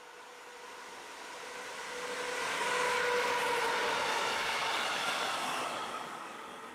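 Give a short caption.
Siemens Vectron electric locomotive hauling two tank wagons passing at speed: the sound of wheels on rail grows, peaks as the train goes by and fades away, with a steady whine in several tones over the noise.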